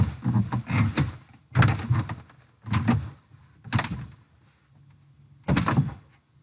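Bumps, knocks and rustles of someone moving about in a sailboat's cockpit, in about five short separate bouts.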